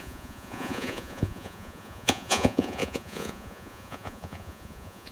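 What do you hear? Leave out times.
Cat pawing and biting at a centipede on a wooden floor.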